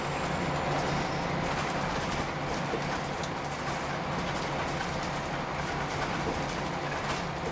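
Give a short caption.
Scania L94UB single-deck bus on the move, heard from inside the passenger saloon. Its diesel engine makes a steady low drone under tyre and road noise, with a few short knocks from the body.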